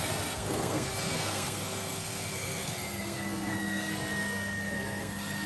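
Numatic Henry HVR200A cylinder vacuum cleaner running steadily while its floor tool is pushed over carpet; the motor's whine drops slightly in pitch about halfway through.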